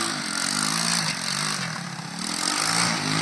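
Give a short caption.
Honda ATC200X three-wheeler's single-cylinder four-stroke engine revving up and down over and over as the machine is ridden in circles on snow.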